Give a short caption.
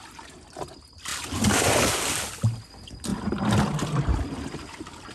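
Muddy spring water being bailed out of a dug hole with a plastic bucket.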